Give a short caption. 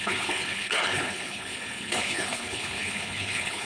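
Potato and pointed gourd pieces frying in masala in a metal kadai, a steady sizzle while a spatula stirs and scrapes them, with a few sharp clicks of the spatula on the pan.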